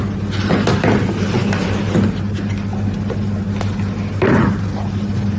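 Handling noise: a few knocks and taps as wood-cased LED desk clocks are moved about on a table, the loudest about four and a half seconds in, over a steady low electrical hum.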